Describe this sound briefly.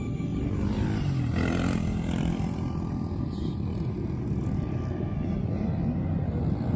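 Several sport quad ATV engines run hard and rev at high throttle, their pitch rising and falling as the riders accelerate and ease off.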